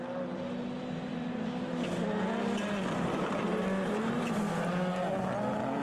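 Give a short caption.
Several rallycross race cars at full race pace, their engines revving hard and dropping back again and again through gear changes as they pass.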